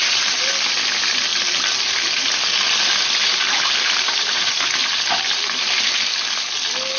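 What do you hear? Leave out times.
Flour-dusted chicken wings deep-frying in hot oil in a wok: a steady sizzle.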